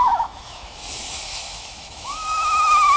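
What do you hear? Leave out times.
Recorded eastern screech owl whinny played from an iPod.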